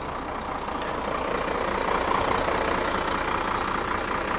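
Scania 124L's 12-litre straight-six diesel idling steadily, heard from inside the cab, running smoothly. Its level swells a little about two seconds in, then settles.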